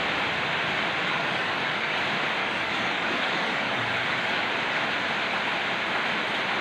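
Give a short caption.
A loud, steady rushing noise: an even hiss that does not change and has no breaks.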